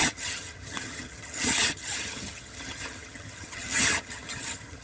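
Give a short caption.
Nylon fabric rustling in short swishes as a sleeping bag is stuffed into its compression sack.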